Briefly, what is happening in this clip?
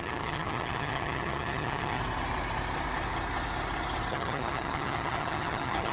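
Diesel engine of a Freightliner 122SD quint-axle dump truck idling steadily.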